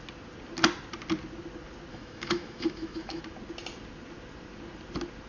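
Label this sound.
computer mouse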